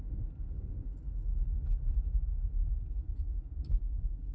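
Low, steady rumble of road and engine noise heard inside a moving car's cabin, with a couple of faint clicks.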